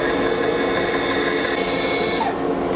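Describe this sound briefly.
A bandsaw cutting through a cherry board, with the blade's hiss over a steady machine hum.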